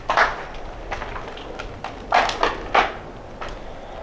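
Footsteps scuffing and crunching on a gritty, debris-covered floor, coming irregularly about every half second to a second, with a cluster of three quick steps a little past the middle.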